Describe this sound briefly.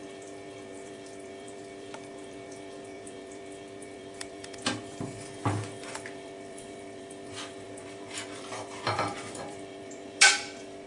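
A metal spoon scraping and knocking in a non-stick frying pan as cooked cauliflower is lifted out onto a plate: a few scattered scrapes.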